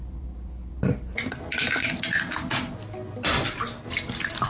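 Water splashing and dripping in a toilet bowl, in irregular bursts that start about one and a half seconds in, with a louder splash about three and a half seconds in.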